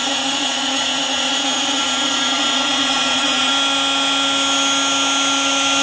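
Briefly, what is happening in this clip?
MPCNC Lowrider 2 CNC router running steadily, its spindle whining as a 1/8 inch ball-nose bit carves a relief into foam.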